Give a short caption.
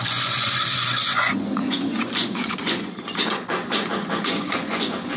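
A hand tool scraping back and forth against rusted metal lamp parts in quick, dense strokes.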